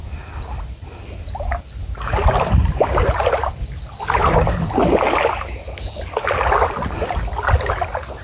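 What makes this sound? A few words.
water splashing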